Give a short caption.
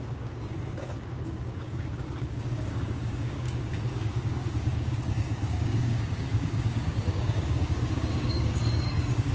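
Street traffic close by.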